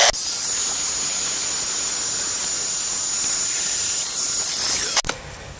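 Hot air gun blowing to shrink heat-shrink tubing over soldered wire splices: a steady hiss with a faint high whine. It stops near the end with a sharp click.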